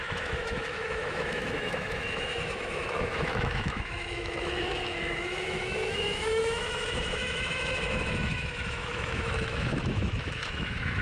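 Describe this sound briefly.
Onsra Black Carve electric skateboard's belt-drive motors whining under a steady low rumble of the ride.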